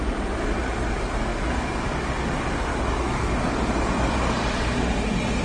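Airbus A320's jet engines at takeoff thrust during the takeoff roll, heard from a distance as a steady rumble.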